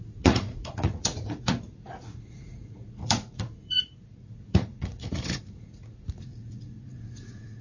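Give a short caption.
Plastic wrappers being torn and peeled off Canon ink cartridges, with sharp clicks and knocks as the cartridges are snapped into the printer's print-head carriage one after another.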